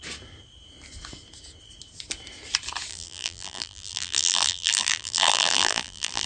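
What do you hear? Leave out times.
A trading-card pack's wrapper is torn open and crinkled by hand.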